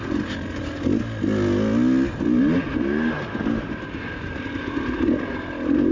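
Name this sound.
dirt bike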